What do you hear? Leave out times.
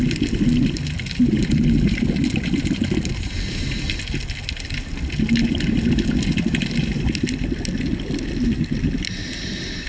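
Scuba regulator breathing heard underwater.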